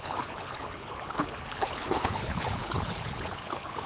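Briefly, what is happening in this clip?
Choppy river water rushing and splashing around an iRocker inflatable stand-up paddleboard drifting through a riffle, with frequent irregular slaps of water against the board. Wind buffets the microphone.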